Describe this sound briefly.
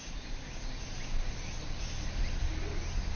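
Outdoor background noise with a low rumble.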